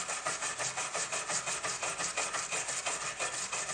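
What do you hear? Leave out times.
Fast back-and-forth scrubbing of a brush on a rusty steel pocket-knife liner lying on a wooden block, the stiff bristles rasping off the rust.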